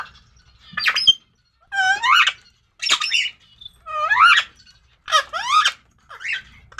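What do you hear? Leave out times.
Caged rose-ringed (Indian ringneck) parakeets calling.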